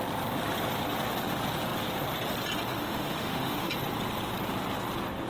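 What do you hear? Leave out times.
New Holland Workmaster 55 tractor's diesel engine and its PTO-driven rotary cutter running steadily while mowing, the sound fading gradually as the tractor moves away.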